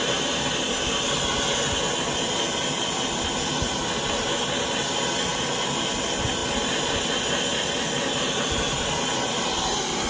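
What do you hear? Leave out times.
Handheld torch hissing steadily as it is passed over a wet acrylic pour, heating the paint to bring silicone cells up to the surface.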